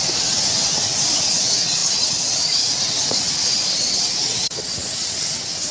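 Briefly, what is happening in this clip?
A large colony of bats squeaking, a dense, steady, high-pitched chatter.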